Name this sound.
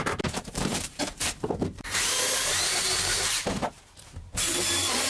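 power drill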